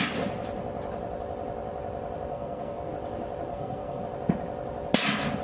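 Pitched baseballs strike a sheet-metal roof vent twice, each a sharp metallic bang with a short ring, about five seconds apart, over a steady mechanical hum. Each bang is preceded by a softer knock about half a second earlier.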